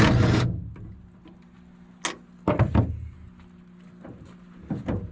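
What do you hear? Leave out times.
A series of knocks and clunks as metal parts of a pickup's body are handled and pulled at.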